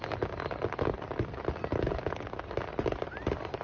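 Aerial fireworks bursting overhead in a rapid, irregular string of bangs and crackles, several a second.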